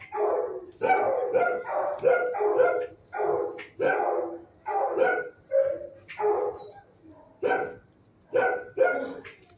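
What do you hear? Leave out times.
Dogs in a shelter kennel barking over and over in quick runs.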